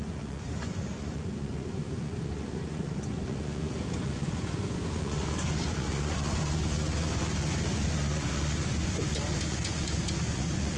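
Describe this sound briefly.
A steady low motor rumble with voices in the background.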